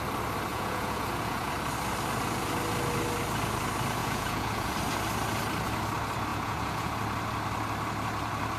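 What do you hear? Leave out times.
Cummins 5.9-litre diesel engine of a Ford F800 bucket truck running steadily while it powers the hydraulic aerial boom.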